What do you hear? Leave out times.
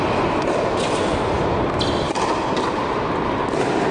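Tennis rally on an indoor hard court.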